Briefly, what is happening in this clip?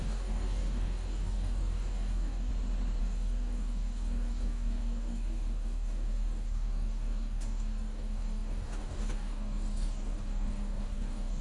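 Interior of a 1982 Chevrolet Blue Bird school bus cruising at highway speed: a steady engine drone with road and wind noise.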